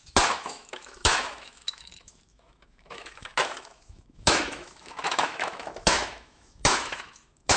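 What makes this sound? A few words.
hammer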